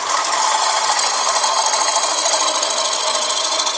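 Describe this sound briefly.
A gouge cutting the inside of a spinning green cedar bowl on a wood lathe.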